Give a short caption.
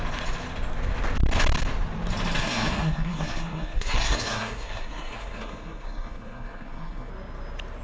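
Mercedes-Benz Citaro C2 Euro 6 city bus idling at a standstill.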